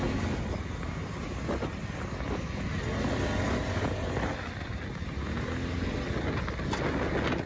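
Polaris RZR side-by-side running over sand dunes, its engine and the ride making a loud, steady low rumble, with wind buffeting the microphone.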